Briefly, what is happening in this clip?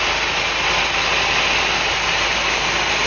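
Band sawmill running steadily, its blade ripping lengthwise through a large mahogany log.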